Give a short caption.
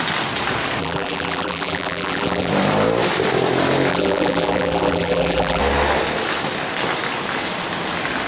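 Steady rain falling on trees, roofs and the street: a continuous hiss with scattered drop taps.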